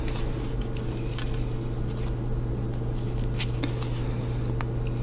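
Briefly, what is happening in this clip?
Scattered small clicks and taps of small push-button switches being handled and pushed into a circuit board, over a steady low hum.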